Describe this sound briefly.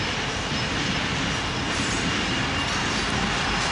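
Lead locomotive (a BNSF SD70MAC) sounding its multi-chime air horn in the grade-crossing pattern: long, long, short, long.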